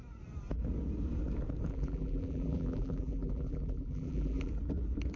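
Mountain bike riding fast down an asphalt trail: a steady low rumble of wind buffeting a handlebar-mounted action-camera microphone mixed with tyre noise. It eases for a moment just after the start, and the bike rattles sharply a few times near the end.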